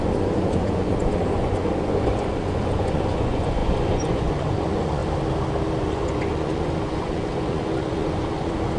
Boat Ramp, Council Bluff Lake, Missouri, USA - Boat Ramp
Boats approaching Council Bluff Lake Boat Ramp
Missouri, United States of America, 8 November 2020, 12:47